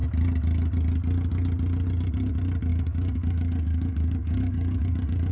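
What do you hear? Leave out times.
1980 Honda CB750's air-cooled inline-four engine idling steadily through an open, heat-wrapped 4-into-1 header with no tip fitted.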